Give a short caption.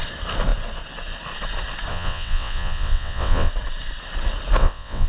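Mountain bike descending a dirt trail: wind buffets the microphone and the tyres rumble over the ground, with sharp knocks from the bike hitting bumps several times.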